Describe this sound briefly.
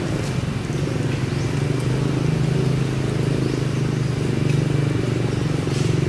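A motor running steadily in the background, a low hum, with a few light clicks.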